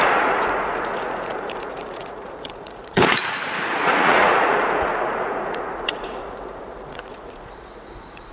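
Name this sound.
gunshot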